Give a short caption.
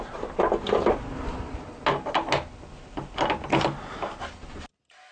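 Metal clicks and clanks as a cutting tool is changed on a stopped metal lathe's tool post.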